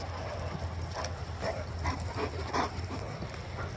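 A dog barking several short times, the loudest bark a little before three seconds in.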